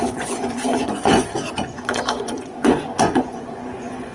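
Steel ladle stirring hot sugar syrup in a stainless-steel pot, scraping along the pot and knocking against its side, with two sharp clinks around three seconds in.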